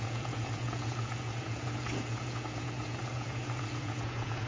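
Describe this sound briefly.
Ramyeon broth at a rolling boil in a pan, bubbling steadily, over a low steady hum.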